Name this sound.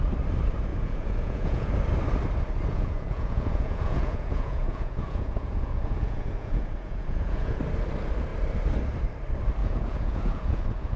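wind noise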